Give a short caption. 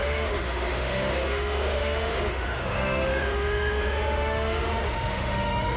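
Porsche 911 GT3 R race car's naturally aspirated flat-six, heard from inside the cockpit, accelerating hard.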